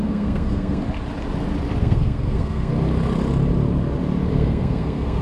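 Steady traffic noise heard from a moving bicycle: the engines of a queue of cars run with a low hum, under wind rumble on the microphone.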